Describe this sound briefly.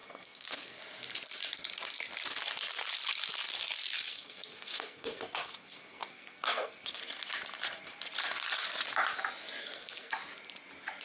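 Thin plastic wrappers crinkling and tearing as they are opened by hand, with small clicks from plastic toy-egg capsules being handled. It comes in several bursts of crinkling.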